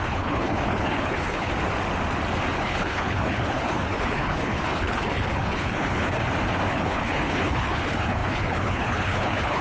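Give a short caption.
Steady rush of wind and water by the sea.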